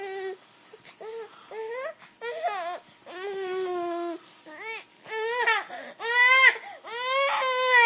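Infant fussing and crying in a string of short, bending wails, then a quick run of low, gasping sobs near the end. The baby is complaining while lying on its tummy.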